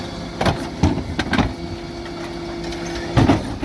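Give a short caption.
Dennis Elite 6 refuse truck running at the kerb, its hydraulics giving a steady hum that stops and starts as the Terberg OmniDe lift raises and tips wheelie bins. Several sharp bangs of plastic bins knocking against the lift and body.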